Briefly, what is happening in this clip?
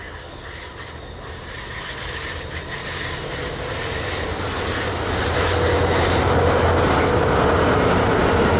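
Diesel-hauled Amtrak California bilevel passenger train approaching, its engine rumble and wheel noise growing steadily louder.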